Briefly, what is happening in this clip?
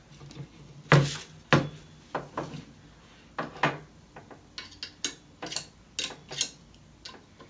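Irregular metallic clicks and clinks of an Allen wrench turning screws into a metal monitor mount bracket as they are cranked down.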